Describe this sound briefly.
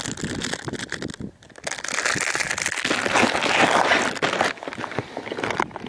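Handling noise: fabric rubbing and crinkling against the camera's microphone, in loud stretches broken by several short pauses.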